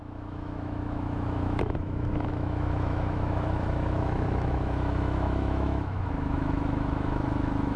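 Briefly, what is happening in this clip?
Royal Enfield Himalayan's single-cylinder engine running steadily while riding along a lane.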